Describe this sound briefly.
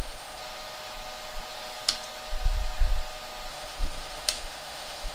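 Computer keyboard keys being typed in a sparse, irregular run, about seven separate clicks, over a steady hum.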